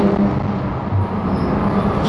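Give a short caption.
Porsche 911 GT3 RS (991.2) naturally aspirated 4.0-litre flat-six, heard from inside the cabin under hard acceleration.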